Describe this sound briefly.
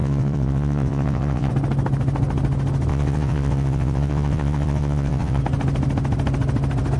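Helicopter heard from inside its cabin: a steady, loud drone of engine and rotors with a strong low hum.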